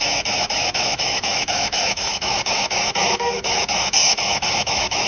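Spirit box, a radio sweeping through stations, giving out steady static chopped about five times a second as it jumps from channel to channel. There is a brief snatch of broadcast sound about three seconds in.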